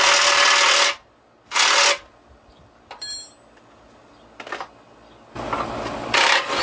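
Cordless impact wrench hammering at bolts on a car's front suspension crossmember in three bursts: about a second, a short one, then another near the end. A light metal clink in between.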